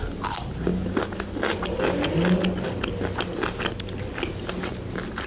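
Close-up chewing and crunching of fresh cucumber slices, a run of many small crisp clicks.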